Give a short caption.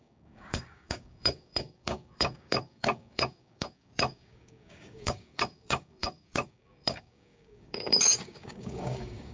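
Screwdriver working the metal band clamps of a CV joint boot.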